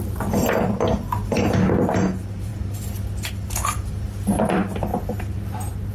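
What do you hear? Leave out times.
Miniature terracotta toy pots, a small dish and a jug being picked up and set down on a hard surface: scattered light clinks and knocks of clay, over a steady low hum.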